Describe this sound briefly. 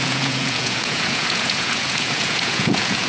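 Heavy rain falling on a car, heard from inside, with many small drop ticks over a steady hiss.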